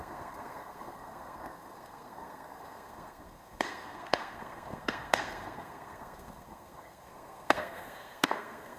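Shotgun shots during a duck hunt: five sharp reports in two clusters, three about three and a half to five and a half seconds in and two about seven and a half to eight and a half seconds in, over a steady rushing noise.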